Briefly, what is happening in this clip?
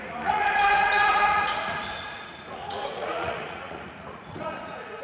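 Basketball game play on an indoor court: the ball bouncing, sneakers squeaking on the floor, and players' voices, with two loud spells of shouting about a third and about half way through.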